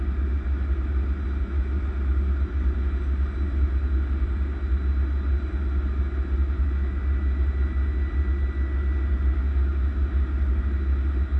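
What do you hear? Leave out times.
A Lockheed T-33 Shooting Star's Allison J33 turbojet idling steadily, heard from the open cockpit with a heavy low rumble.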